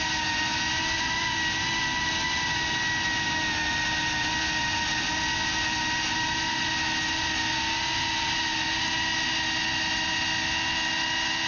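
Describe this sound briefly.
FPV quadcopter's electric motors and propellers whining steadily in flight, heard close from the GoPro mounted on the drone, over a low rush of wind and prop wash.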